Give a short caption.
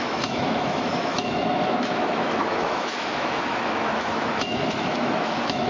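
A 16 kJ CNC die-forging hammer striking glowing steel blanks in the die to forge diagonal pliers.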